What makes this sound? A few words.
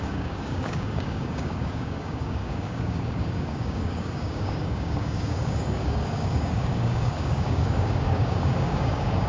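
traffic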